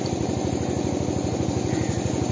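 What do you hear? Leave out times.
An engine running steadily, a constant unchanging hum, with faint short high chirps now and then.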